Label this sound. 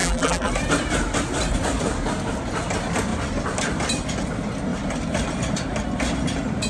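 steam train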